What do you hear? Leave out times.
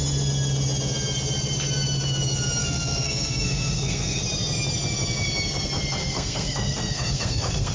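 LOGIK front-loading washing machine winding down from its spin, the motor's whine falling steadily in pitch over a low hum.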